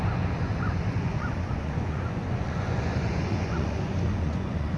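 Steady low rumble of road traffic with wind buffeting the microphone. A few short high calls come about every half second in the first second and a half, and once more near the middle.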